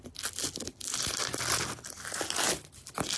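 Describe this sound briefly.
Foam-bead slime (floam) squeezed and kneaded by hand out of egg-shaped plastic containers: irregular crunching and crackling of the tiny foam beads.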